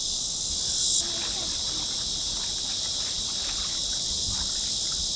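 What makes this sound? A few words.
insects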